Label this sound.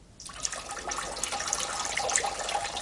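urination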